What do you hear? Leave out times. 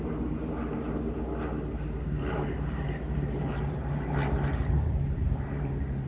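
Twin-engine propeller airplane flying low overhead.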